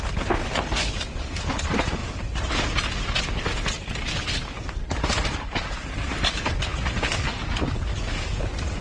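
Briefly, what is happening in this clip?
Mountain bike ridden down a rough dirt singletrack, heard from a bike-mounted action camera: tyres crunching over dirt and stones and the bike rattling and clattering over bumps, with wind buffeting the microphone.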